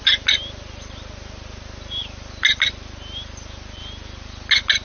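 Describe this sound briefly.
Blacksmith lapwing giving its sharp metallic 'tink' call: a single clink.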